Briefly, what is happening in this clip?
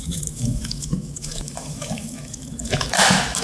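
Gloved hands tearing apart and deboning whole grilled fish: soft, wet crackling and clicking of the flesh and skin with a rustle of plastic gloves.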